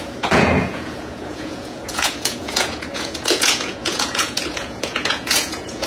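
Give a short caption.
Kitchen handling noises: scattered clicks and knocks of containers and utensils.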